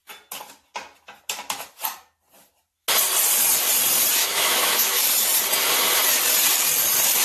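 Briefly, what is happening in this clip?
A few light wooden knocks from small blocks being handled.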